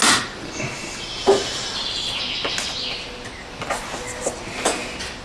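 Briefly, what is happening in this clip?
Mauser bolt-action rifle being loaded: a click.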